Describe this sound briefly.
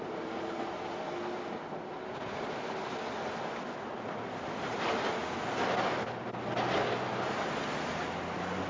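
Melbourne tram passing at a street intersection, its wheels clattering over the rails with a run of quick clacks.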